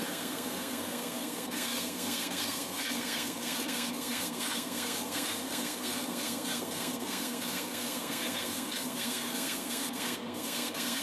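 Airbrush spraying paint with a steady hiss over a low hum. About one and a half seconds in, the spray turns into quick short bursts, a few a second, as the trigger is worked.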